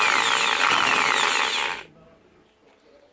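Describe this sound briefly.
Electric drill with a thin steel axle pin in its chuck, running in two bursts.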